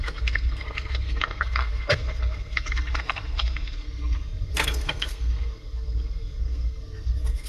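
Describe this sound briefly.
Gloved hand mixing noodles with kimchi and red chili-paste sauce in a plastic bowl: faint, irregular mixing noise of the plastic glove working through the wet noodles, in two long stretches.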